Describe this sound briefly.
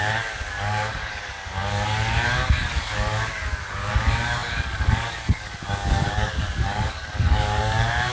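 Small engine running.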